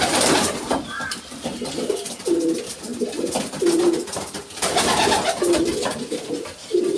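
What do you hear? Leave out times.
Irani tumbler pigeons cooing over and over in short, low phrases, with several loud bursts of wing flapping.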